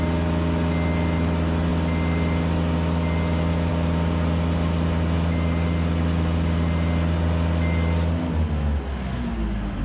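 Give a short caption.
Genie S-65 telescopic boom lift's engine running steadily with its motion alarm giving repeated short beeps as the turntable swings.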